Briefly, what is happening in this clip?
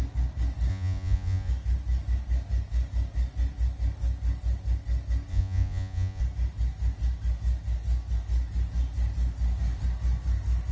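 LS-series V8 in a 1986 Chevrolet Monte Carlo SS idling steadily.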